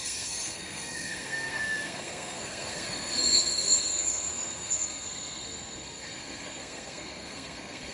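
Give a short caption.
Freight cars of a long manifest train rolling past: a steady rumble of steel wheels on rail.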